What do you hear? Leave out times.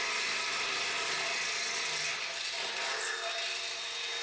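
Power drill boring holes through the steel shock perch of a rear axle housing, in three long runs with pauses between them.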